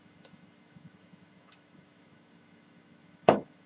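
A drinking glass set down on a tabletop with one sharp knock about three and a half seconds in, after a few faint ticks.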